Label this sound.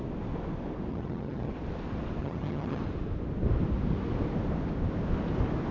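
ocean waves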